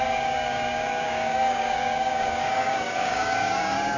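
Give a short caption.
DJI Avata 2 FPV drone's ducted propellers whining steadily in flight.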